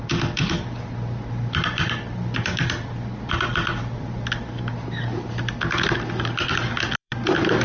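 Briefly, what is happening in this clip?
Typing on a Dierya 60% mechanical keyboard with Outemu Brown switches: rapid keystroke clacks in irregular runs with brief pauses between them. A faint steady low hum lies underneath.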